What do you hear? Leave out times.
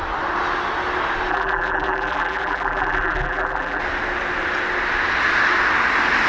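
Boeing 767's twin jet engines running at low taxi power as the airliner rolls past.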